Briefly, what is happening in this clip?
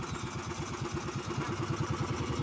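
Small fishing boat's engine running steadily as it holds off from a hooked blue marlin.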